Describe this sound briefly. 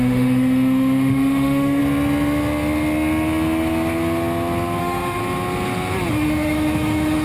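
BMW S1000RR's 999 cc inline-four engine pulling on a steady part throttle.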